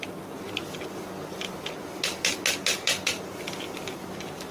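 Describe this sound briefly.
Small plastic toy cars being handled and set down on artificial grass: scattered light clicks and brief rustles.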